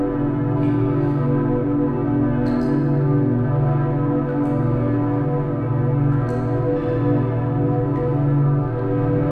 Gladbach, Mönchengladbach, Deutschland - mönchengladbach, alter markt, city church
Inside the old city church. The sound of evening bells coming from outside into the church hall accompanied by water sounds and finally a tune played on a bottle glass instrument.
soundmap nrw - social ambiences, art places and topographic field recordings